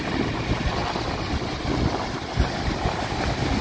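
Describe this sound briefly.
Wind buffeting the microphone over the steady wash of breaking surf.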